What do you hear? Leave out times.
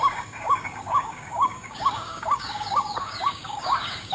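White-breasted waterhen calls.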